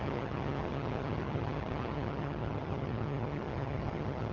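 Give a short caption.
Engines running steadily, a low drone under an even wash of noise, with no sharp events.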